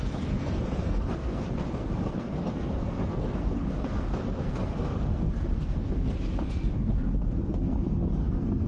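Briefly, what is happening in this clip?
Metre-gauge passenger coach running on the track, heard from on board: a steady rumble of wheels on rails with a clickety-clack. Three brief higher-pitched sounds rise over it.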